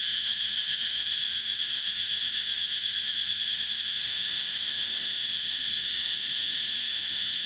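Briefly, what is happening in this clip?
Steady, shrill chorus of insects.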